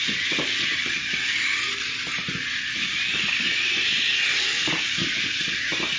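Micro 1/24-scale Losi RC truggy's electric motor and gears whining high, swelling and easing with the throttle, with scattered light knocks.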